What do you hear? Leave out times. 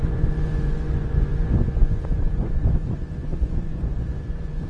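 Small boat's outboard motor running steadily at one pitch, with water rushing along the hull.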